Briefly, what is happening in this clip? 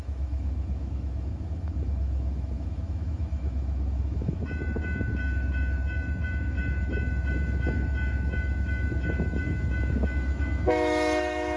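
Approaching diesel freight train: a low rumble with wind on the microphone.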